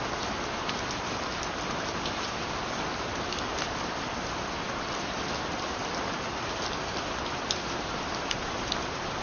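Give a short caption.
Gentle rain falling steadily: an even hiss of rain with scattered sharp ticks of single drops hitting nearby surfaces.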